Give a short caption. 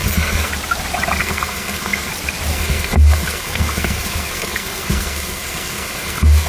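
Small waves slapping against a kayak's hull.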